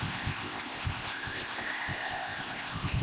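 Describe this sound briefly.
Steady rush of a small stream running over rocks, with a few faint small clicks.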